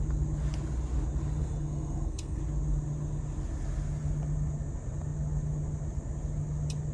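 Steady low hum and rumble inside the cabin of a stationary Mercedes-Benz W206 C-Class, with two faint short clicks about two seconds in and near the end.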